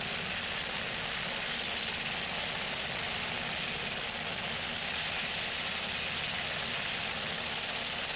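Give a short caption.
Sikorsky UH-60 Black Hawk helicopter running on the ground with its main rotor turning, its twin turboshaft engines and rotor making a loud, steady noise that holds level throughout.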